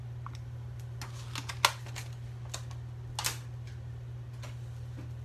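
Scattered light clicks and taps of ingredients and a pot being handled. The sharpest click comes about one and a half seconds in and another small cluster about three seconds in, over a steady low hum.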